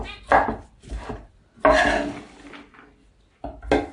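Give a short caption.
Chef's knife chopping mallow leaves on a wooden cutting board.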